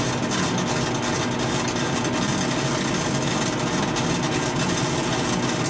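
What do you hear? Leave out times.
GoldStar microwave oven running with broken flood lamp bulbs inside turned to glowing plasma: a steady dense crackling buzz from the arcing plasma over the oven's low hum.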